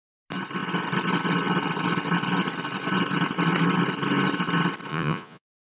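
A sharp click, then a steady low humming background noise that cuts off abruptly near the end.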